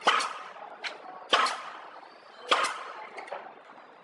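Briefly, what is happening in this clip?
Horizontal pillow-type flow-wrapping machine running while it wraps steamed buns.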